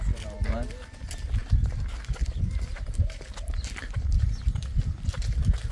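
A person's voice for about the first second, then footsteps and rustling of people walking on a dirt path, over a low rumble with scattered light clicks.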